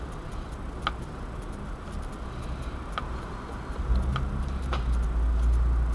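Kitchen knife slicing a kabanos sausage on a plastic cutting board: four separate sharp clicks as the blade comes down on the board, spaced about a second or two apart. A low rumble underneath grows louder in the second half.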